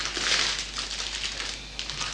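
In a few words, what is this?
paper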